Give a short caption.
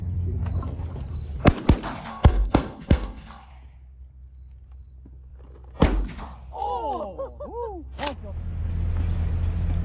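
Shotguns firing at pigeons.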